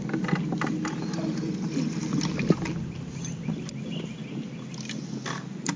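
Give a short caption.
Fishing from a bass boat on the water: a steady low hum.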